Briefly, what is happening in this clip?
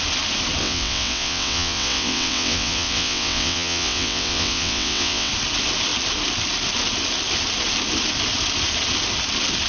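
Heavy rain on a car driving along a highway: a steady hiss of rain and tyres on the wet road over the low rumble of the car.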